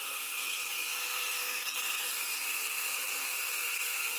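Small handheld blow dryer running steadily, blowing alcohol ink across the painting surface to soften and blend the colours.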